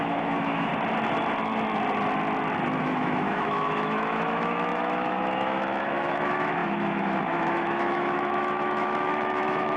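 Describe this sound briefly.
BMW S1000R inline-four engine at speed on a racetrack. Its pitch climbs under acceleration and drops off again several times, over steady wind rush on the onboard microphone.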